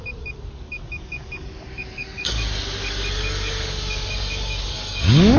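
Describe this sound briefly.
A quadcopter drone on the ground emits short high beeps in irregular groups, a beeping the pilot takes to mean a firmware upgrade is running.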